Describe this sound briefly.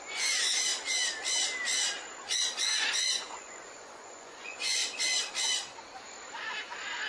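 Birds calling.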